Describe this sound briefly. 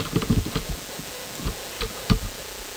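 Irregular clicks and low thumps from a computer mouse and keyboard at a desk, about a dozen in all.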